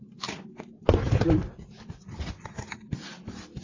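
Handling sounds from crumbled cassava on a wooden board and bowl: scraping and light knocks, with a louder scuffing clatter a little over a second in.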